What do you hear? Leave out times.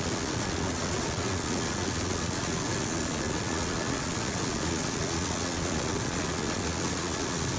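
Vegetable washing machine running.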